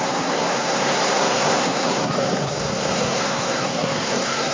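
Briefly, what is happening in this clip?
Storm surf crashing at high tide against a sea wall and timber groynes and washing over shingle, with strong wind buffeting the microphone.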